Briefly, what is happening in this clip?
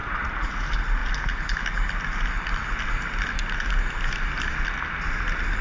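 Aerosol spray paint can hissing as red paint goes onto a concrete pillar, with short breaks where the nozzle is let go, over a steady hum of city traffic.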